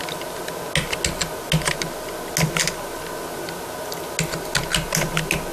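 Computer keyboard typing: faint keystrokes in three short clusters, the last cluster the busiest, with a pause between them.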